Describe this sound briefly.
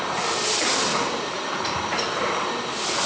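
Single-cylinder Corliss mill engine by Douglas & Grant running slowly.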